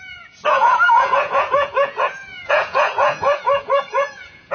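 A dog barking in two rapid volleys of short yelping barks, about six a second, each volley lasting over a second and a half, with one sharper burst near the end.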